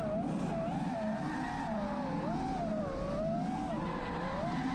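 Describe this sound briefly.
FPV quadcopter's motors and propellers whining, the pitch swinging up and down quickly with every throttle change as it chases a drifting Subaru Impreza. The car's engine and sliding tyres sound beneath it.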